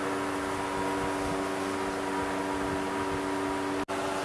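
Steady machinery hum with several held tones over an even whirring noise, at a constant level, breaking off for an instant about four seconds in.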